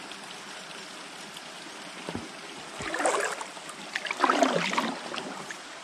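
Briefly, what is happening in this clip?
Steady rush of flowing river water.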